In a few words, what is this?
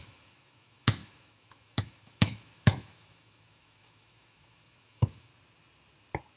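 volleyball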